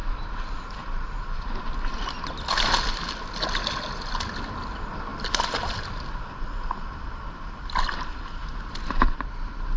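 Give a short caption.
Hooked bass splashing and thrashing at the surface beside a kayak as it is fought and landed: several short splashes and water sloshing, with a couple of sharp knocks late on.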